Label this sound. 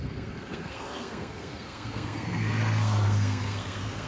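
traffic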